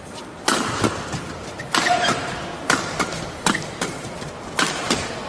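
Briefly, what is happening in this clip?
Badminton rackets striking the shuttlecock in a fast men's doubles rally.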